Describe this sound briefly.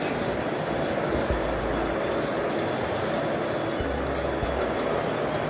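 Steady, even background hiss with a few faint short clicks.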